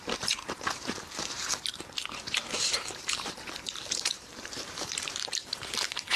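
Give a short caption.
Close-miked eating: biting and chewing meat and crisp lettuce leaves, with many irregular sharp wet clicks and crunches.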